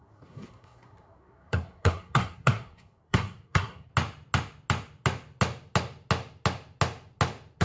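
Hammer driving a small nail into the edge of a wooden box. It taps steadily, about three blows a second, starting about one and a half seconds in.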